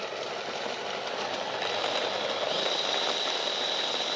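KitchenAid electric chopper running steadily, its blades mincing peeled garlic cloves, with a high motor whine that grows louder about two and a half seconds in.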